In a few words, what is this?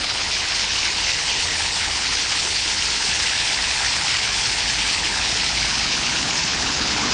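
water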